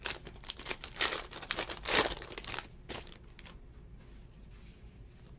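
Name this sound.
card pack wrapper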